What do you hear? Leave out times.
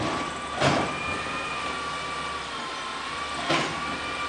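Automated side-loading garbage truck with an American LaFrance cab running its hydraulic arm to pick up and dump carts. A whine bends up and down in pitch as the engine revs.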